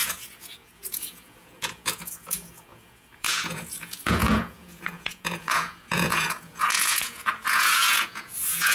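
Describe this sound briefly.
Steel side cutters biting rivet heads off a rusty sword tang: a few sharp, separate clicks.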